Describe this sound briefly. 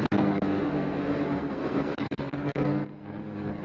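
Snowmobile engine running under way.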